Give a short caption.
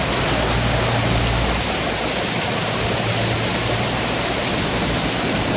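Hail and heavy rain coming down in a dense, steady hiss.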